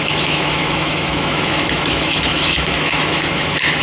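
Silicone spatula stirring a thick ranch-based sauce in a ceramic bowl: soft, scattered wet clicks and scrapes, with one sharper tap near the end.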